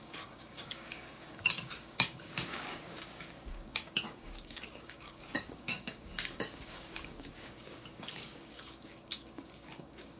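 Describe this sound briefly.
A group eating a meal: spoons and forks clinking against plates and bowls, with chewing, in scattered short clicks.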